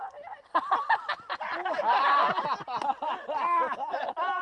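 A group of people laughing and calling out over one another, starting about half a second in.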